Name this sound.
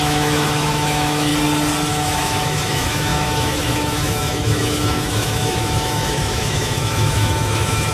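welding arc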